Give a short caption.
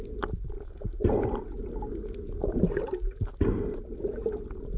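Underwater sound through a camera's waterproof housing.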